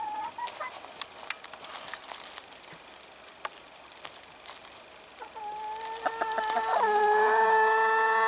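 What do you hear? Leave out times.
Chickens calling: a short cluck early on, a few scattered clicks.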